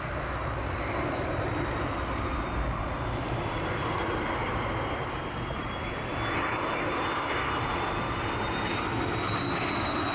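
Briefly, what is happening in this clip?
An Airbus A330-300 airliner on final approach, its two General Electric CF6-80E1 turbofan engines running as it comes overhead: a rumble that grows steadily louder.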